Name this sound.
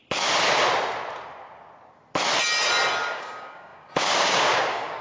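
pistol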